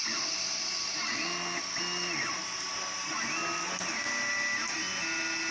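Anet A8 3D printer's stepper motors whining in short tones that rise, hold and fall again as the print head moves back and forth while printing, over the steady whir of its cooling fans. A single sharp click about three and a half seconds in.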